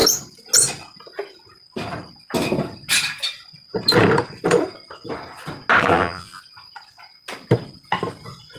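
A heavy wooden beam being slid, knocked and lifted on the metal table of a wood-mortising machine: about a dozen irregular knocks and scrapes, the loudest about half a second in and again about five and a half seconds in.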